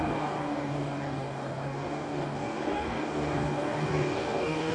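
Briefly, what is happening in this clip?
Kenmore Progressive canister vacuum cleaner (model 116.20712000) running, with its Panasonic-made canister motor and electric power nozzle, as the nozzle is pushed back and forth over carpet.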